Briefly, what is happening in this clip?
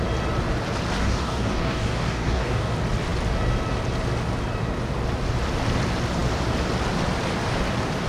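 Boats running on the water: a steady rush of wind and water noise, with faint engine tones coming and going.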